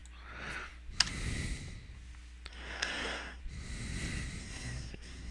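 A man breathing close to the microphone: a few slow breaths, each a soft swell of hiss about a second long, with a single sharp click about a second in.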